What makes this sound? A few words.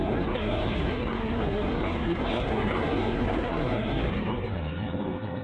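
wind noise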